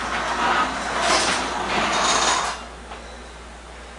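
Garage door opener motor running as the sectional door travels open, then stopping about two-thirds of the way through.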